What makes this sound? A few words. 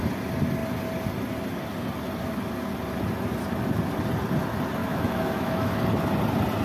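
truck engine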